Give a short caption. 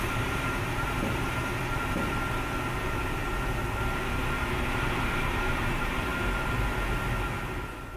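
Chapman Hydroscope telescopic camera crane running almost silently.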